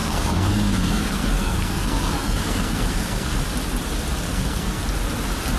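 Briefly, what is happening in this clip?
Steady rain falling on wet pavement.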